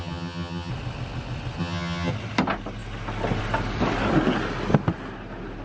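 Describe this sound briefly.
Motor vehicle engine running steadily.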